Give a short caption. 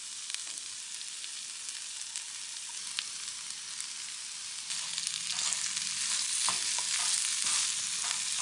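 Frozen diced potatoes and sliced onion sizzling in hot oil in a nonstick frying pan.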